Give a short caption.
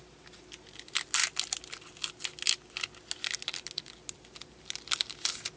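Foil wrapper of a Pokémon trading card booster pack being torn open and crinkled by hand.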